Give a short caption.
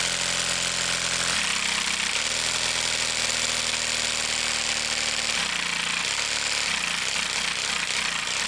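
3D-printed compressed-air engine with a VTEC-style valvetrain running on about 60 PSI of shop air.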